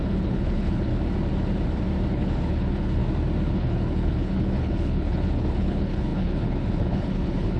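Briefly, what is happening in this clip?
Engine and propeller of a 1941 Piper J-3 Cub, heard from inside the cabin, running steadily with wind rush, throttled back for a power-off 180 approach.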